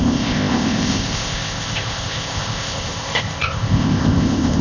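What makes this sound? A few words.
wok stir-frying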